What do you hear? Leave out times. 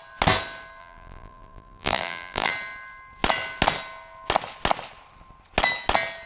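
Glock 19 9mm pistol firing.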